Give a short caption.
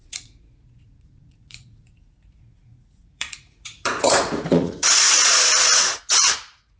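Cordless drill spinning in several bursts to twist stainless steel lock wire into a twist-wire loop around a rod held in a vise. There are a few short runs.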